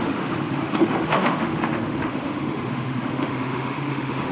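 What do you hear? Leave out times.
Diesel dump truck engine running steadily at idle.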